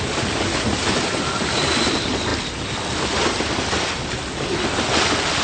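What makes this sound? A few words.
rushing noise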